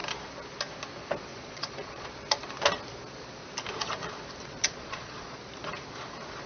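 Plastic masher working thick jam in a stainless steel pot, its head knocking against the pot in irregular light clicks, about one or two a second.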